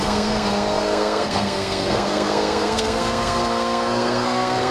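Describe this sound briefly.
Fiat 131 rally car's engine heard from inside the cabin at stage pace, revving up and dropping back again and again as gears are changed.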